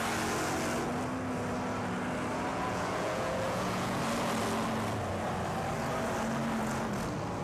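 Stock cars racing on a dirt oval, several engines at full throttle at once, very loud, their pitch rising and falling as the cars pass.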